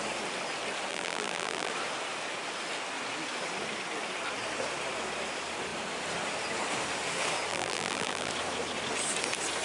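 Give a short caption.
Sea surf washing against a rocky islet: a steady rush of breaking waves.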